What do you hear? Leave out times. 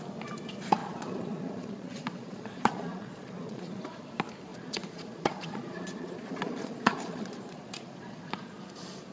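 Tennis rally on a hard court.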